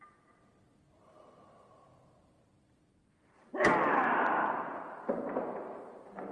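A bare-hand hammer-fist strike hitting a stone set on a heavy metal plate on a wooden bench: one sharp, loud crack about three and a half seconds in, followed by a second or so of loud noise fading away, then two lighter knocks.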